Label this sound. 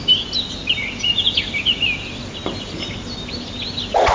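knife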